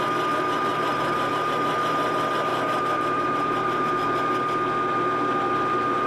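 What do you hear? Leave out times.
Vertical milling machine with an end mill cutting the inside wall of an aluminium Harley-Davidson knucklehead crankcase, a steady whine over the chatter of the cut, taking a few thousandths out of the casting for flywheel clearance.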